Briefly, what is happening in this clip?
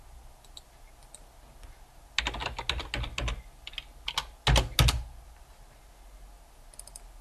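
Typing on a computer keyboard.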